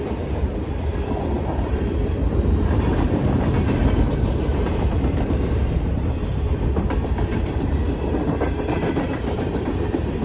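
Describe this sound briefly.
Freight train cars rolling past at speed, a steady loud noise of steel wheels running on the rails.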